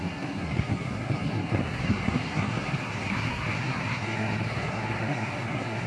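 Express coach's diesel engine running as the coach turns and pulls away, a steady low engine sound.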